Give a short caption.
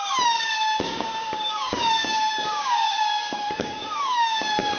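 A 100-shot 'howling wolf' firework cake firing shot after shot.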